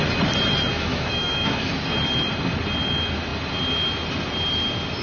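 Rail Polska M62M-002 diesel locomotive running as it moves away along curving track, its engine and wheel noise slowly fading. A faint high wheel squeal comes and goes.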